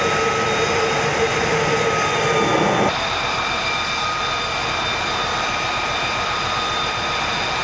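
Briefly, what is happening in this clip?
F-35B Lightning II's F135 jet engine running on a carrier deck: a steady loud rush with several high whining tones.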